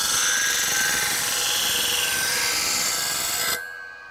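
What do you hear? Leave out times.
A steel skew plane iron being hollow ground against the wheel of a Tradesman DC bench grinder turning at about 1500 RPM.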